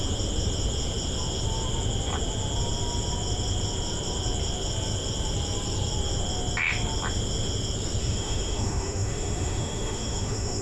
This recording was made at the courtyard of a friend's house in Cox's bazar. The house is located quite close to the sea. You hear it's constant roar at the background all the time. There was almost no wind in that evening. You hear the crickets and just one frog making calls.
কক্সবাজার জেলা, চট্টগ্রাম বিভাগ, বাংলাদেশ, June 2019